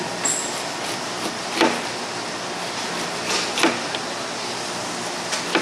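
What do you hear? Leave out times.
Knife chopping fresh fruit on a cutting board.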